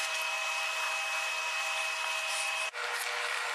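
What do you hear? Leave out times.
Pork rib tips and potatoes simmering in adobo sauce in a pan: a steady sizzle with small pops.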